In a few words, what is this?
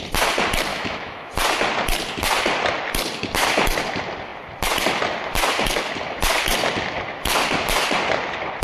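fireworks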